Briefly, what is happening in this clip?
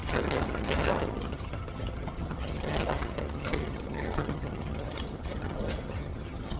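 Plastic ball-pit balls clattering and rustling as a Cavalier King Charles spaniel puppy burrows through them: a jumble of short, irregular knocks over a steady low hum.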